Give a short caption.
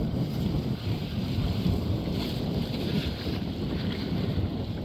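Wind blowing across the microphone.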